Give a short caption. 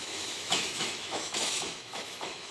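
Loaded Koki container flatcars of a long freight train rolling past, their wheels clattering in a steady rhythm over the rail joints.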